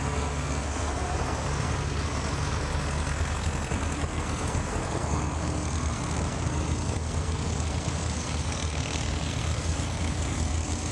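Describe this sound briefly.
Several antique farm tractors, among them a John Deere two-cylinder, driving past one after another with their engines running in a steady low rumble.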